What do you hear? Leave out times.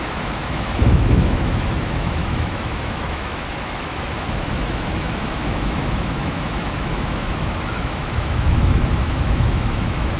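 Rain falling steadily in a thunderstorm, a continuous hiss.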